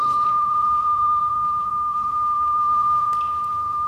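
A steady, high-pitched pure tone held at one pitch, over faint room tone.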